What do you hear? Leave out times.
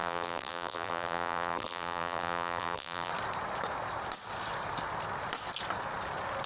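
Ka-Bar Becker BK9 bowie knife chopping into a fallen dead log.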